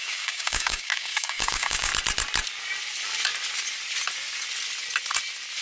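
A quick run of sharp clicks and light taps, densest about a half to two and a half seconds in, then a few scattered clicks: wood strips and tools being handled on a plywood workbench.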